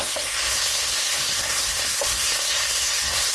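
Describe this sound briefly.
Fried rice with sausage and egg sizzling in oil in a frying pan, stirred and turned with a wooden spatula that clicks and scrapes against the pan now and then. The rice is being fried dry so the grains come apart.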